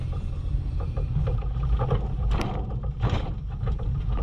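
Bobcat E35i compact excavator's diesel engine running steadily while it digs, with a string of light ticking clanks from the machine. Two louder scraping crashes come about two and a half seconds in and again half a second later as the bucket works the ground.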